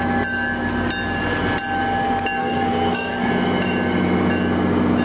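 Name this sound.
diesel locomotive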